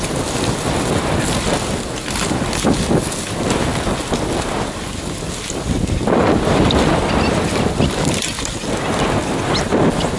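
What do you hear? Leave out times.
Wind rushing over the microphone and a mountain bike rattling and knocking over a rough dirt trail at speed.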